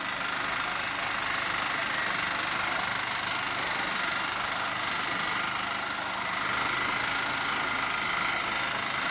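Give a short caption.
Engine of a small walk-behind maize harvester running steadily as the machine works through standing corn.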